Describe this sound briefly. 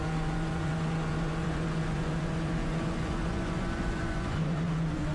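BMW E36 race car engine at full throttle, heard from on board.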